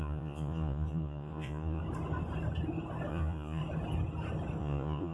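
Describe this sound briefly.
Steady engine and road noise heard from inside a vehicle's cabin while it drives at highway speed: a continuous low rumble, with a faint steady high whine and a few light clicks.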